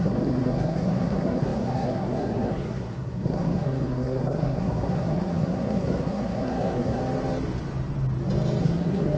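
1970 Dodge Charger's 383 four-barrel V8 pulling under acceleration, heard from inside the cabin. The engine note climbs steadily, breaks off about two and a half seconds in and resumes at a lower pitch, then breaks again about seven and a half seconds in, as the car shifts up through the gears.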